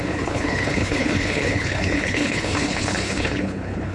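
A steady hiss that stops about three and a half seconds in, over a low, steady electrical hum.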